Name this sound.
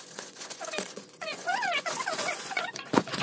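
plastic bag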